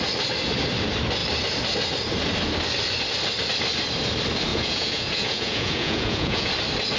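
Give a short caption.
Wheels of a BNSF piggyback intermodal freight train banging hard over a railroad diamond crossing in a continuous, rapid rhythm as car after car rolls across.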